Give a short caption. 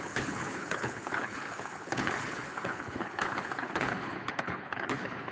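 New Year's fireworks and firecrackers going off nonstop, many at once, at a distance.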